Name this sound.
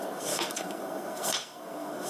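knife chopping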